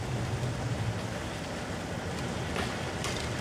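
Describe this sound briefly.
Ice drift on the Danube: a steady hissing rush from floes floating downriver, mixed with wind on the microphone.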